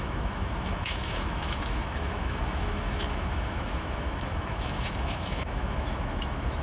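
Bonsai pruning scissors snipping twigs on a beech bonsai. One sharp snip comes about half a second in and a softer one near the end, with a few faint clicks and leaf rustles in between.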